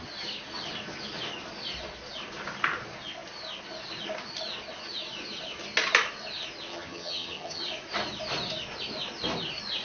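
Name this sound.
bird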